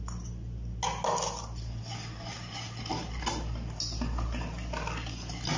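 Wire whisk clinking and scraping against a stainless steel bowl while stirring dry flour, cornstarch and sugar together. It gives irregular light taps, starting about half a second in.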